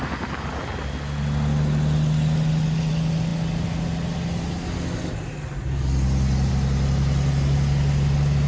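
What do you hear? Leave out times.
Tractor-trailer's diesel engine pulling uphill with an empty trailer, heard from inside the cab. The engine note changes in steps as the driver works the gears through the curves.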